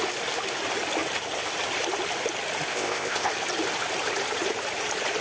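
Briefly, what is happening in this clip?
Small stream running steadily, a close trickling and babbling of water.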